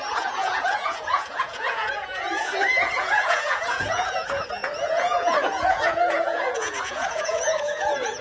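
A group of people laughing together, many voices overlapping at once.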